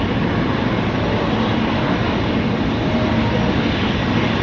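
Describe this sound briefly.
Boeing 777-300ER's GE90 jet engines running with a steady, even rumble as the airliner moves along the runway.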